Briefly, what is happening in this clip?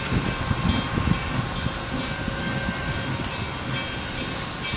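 Nickel Plate Road 765, a 2-8-4 Berkshire steam locomotive, working toward the station, heard as a steady low rumble with uneven pulses of exhaust.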